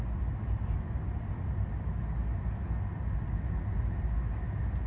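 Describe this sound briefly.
Steady cabin noise of a Hokkaido Shinkansen bullet train running at speed: a dense, even low rumble with a hiss above it.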